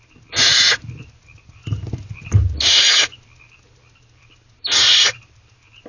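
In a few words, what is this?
barn owl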